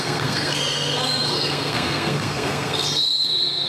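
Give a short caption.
Basketball being bounced on a hardwood gym floor, with sneakers squeaking in short high chirps, over a steady low hum.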